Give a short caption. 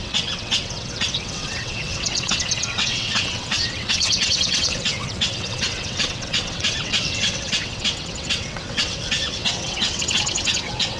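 King rail calling, out of sight in the marsh.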